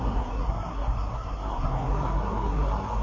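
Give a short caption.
2002 Mack Vision CX613 tractor's diesel engine running as the truck drives away and comes back around.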